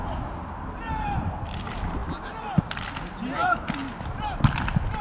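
Several distant voices shouting and calling out across an open football pitch over a low rumble of wind on the microphone, with one sharp thump about two and a half seconds in.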